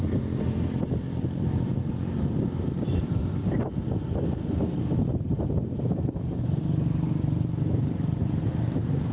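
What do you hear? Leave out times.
Suzuki Gixxer SF 150 motorcycle's single-cylinder engine running while the bike is ridden along a road, under steady wind rush on a helmet-mounted phone microphone.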